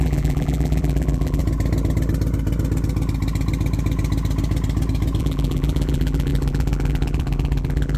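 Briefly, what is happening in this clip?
Harley-Davidson Twin Cam 88 V-twin, bored out to 100 cubic inches with an S&S kit and breathing through a ThunderHeader exhaust, idling steadily right after a cold start on ThunderMax-tuned Magneti Marelli fuel injection.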